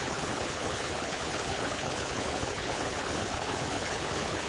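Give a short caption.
Heavy rain pouring down in a steady downpour, an even hiss with no let-up.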